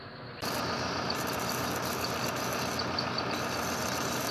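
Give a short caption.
Arc welding on a bulldozer's steel frame: the crackle and hiss of the arc stop and start over a steady engine hum.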